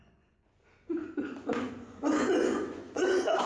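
A man laughing in about five separate bursts, starting about half a second in.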